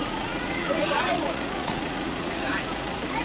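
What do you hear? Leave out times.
Several people's voices talking and calling out in overlapping snatches, over the steady low hum of a Toyota Hiace minivan's engine idling.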